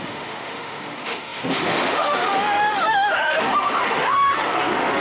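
Heavy rain and storm wind hissing, growing louder about one and a half seconds in. A wavering pitched sound rides over the noise in the second half.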